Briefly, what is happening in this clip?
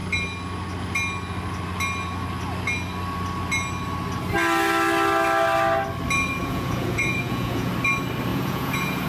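Caltrain EMD F40PH diesel locomotive idling with a steady drone.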